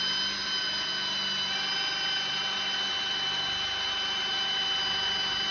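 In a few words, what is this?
power drill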